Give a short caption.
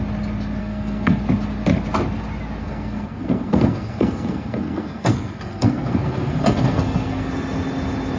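Scania P320 refuse truck's engine running at the kerb while its rear bin lifts tip wheelie bins into the Dennis split body: a steady mechanical hum, with repeated plastic clatters and metal knocks as bins are lifted, shaken and dropped back.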